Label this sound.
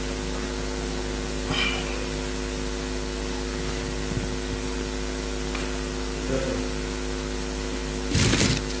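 mains hum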